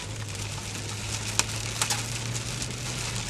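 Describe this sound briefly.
Heavy rain falling hard on a moving car's windscreen and roof, heard from inside the car as a dense hiss with many sharp pattering drop impacts.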